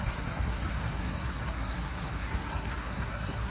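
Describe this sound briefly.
Heavy-duty tow truck's diesel engine running steadily at low revs.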